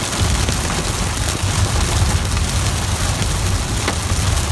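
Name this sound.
rain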